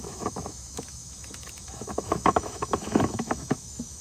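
A run of small plastic clicks and knocks as the black storage cap on a 1996 Yamaha Superjet's storage tube is worked loose and pulled off, most of them about two to four seconds in.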